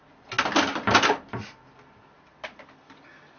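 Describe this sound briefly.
A cat scrabbling and clawing at the side of a plastic computer tower case.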